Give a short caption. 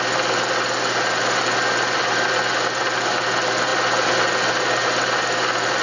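Milling machine running a 60-degree dovetail cutter through a metal block: a steady machining sound from the spindle and the cut, with several steady tones, that holds level throughout.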